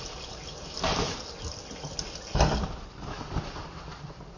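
Water running from a kitchen tap into a stainless steel sink while wet raw chicken wings are handled, with two knocks, the louder about two and a half seconds in. The running water stops about three seconds in.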